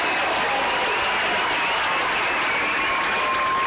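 Large crowd applauding steadily, with a few long high notes from voices or whistles held above the clapping.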